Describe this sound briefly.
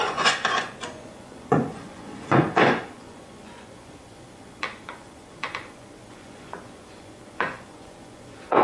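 Irregular metallic clicks, clinks and knocks as a Triton TA235CSL circular saw is handled for maintenance with its motor off.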